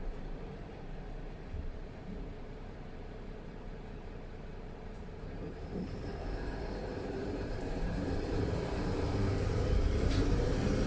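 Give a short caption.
Mercedes-Benz Citaro C2 LE Ü city bus heard from on board.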